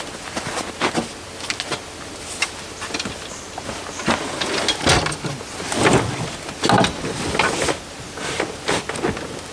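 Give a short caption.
Irregular knocks, clicks and rattles of camping gear being handled and stowed in the rear drawers and cargo area of a four-wheel drive.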